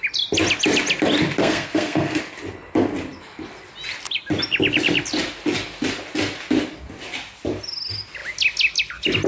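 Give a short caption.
A small bird chirping and singing, with a held whistle early on and several quick trills and sweeping notes, while a spoon knocks and scrapes in a mixing bowl of batter.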